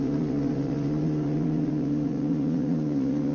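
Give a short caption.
Small motorboat's engine running steadily at constant cruising speed, its note holding one even pitch.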